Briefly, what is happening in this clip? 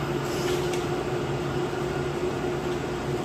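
Portable induction cooktop running under a stainless steel saucepan of heating water: a steady hum with the whir of its cooling fan.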